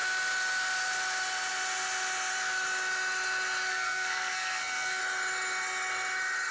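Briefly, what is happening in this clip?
CNC router spindle running at high speed.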